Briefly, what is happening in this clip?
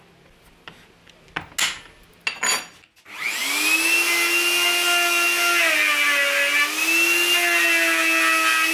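Bosch POF 1200 AE plunge router running, its high whine dipping in pitch each time the bit bites into the ash.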